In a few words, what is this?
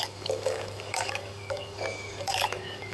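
kitchen utensils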